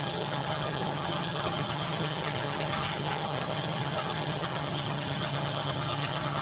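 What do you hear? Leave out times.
Moving passenger train heard from inside a coach at an open window.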